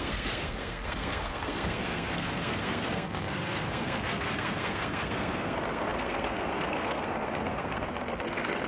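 Anti-aircraft fire during a night air raid: a dense, continuous rumble of gunfire and shell bursts, with sharp cracks in the first two seconds.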